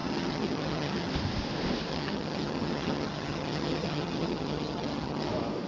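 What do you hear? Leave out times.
Whitewater rapids rushing steadily around a kayak running them.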